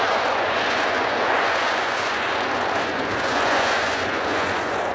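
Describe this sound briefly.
Mitsubishi F-2 fighter's F110 turbofan engine running loud and steady as the jet moves along the runway close by.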